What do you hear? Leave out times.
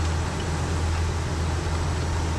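Tractor engine running steadily under load, a continuous low drone.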